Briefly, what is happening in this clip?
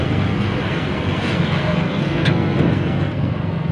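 Isuzu Crosswind engine idling steadily under the open hood, with a few faint clicks of hand work on the engine.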